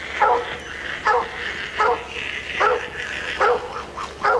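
Coon hounds barking at a tree in a steady run of about six barks, close to one a second: dogs holding a raccoon treed.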